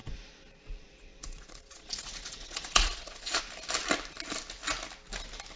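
Foil wrapper of a Donruss Optic basketball card pack being torn open and crinkled by hand. A few soft rustles come first, then a run of crackling crinkles about one and a half seconds in, loudest about a second later.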